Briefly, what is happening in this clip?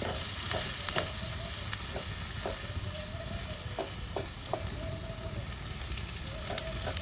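Diced onion and sliced peppers sizzling steadily in olive oil in a black steel pan over a wood fire, with a few sharp pops.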